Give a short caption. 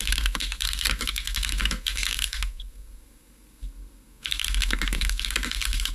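Steady typing on a mechanical keyboard fitted with Akko V3 Cream switches: tactile Cream Blues, stock and lubed, and lubed linear Cream Yellows.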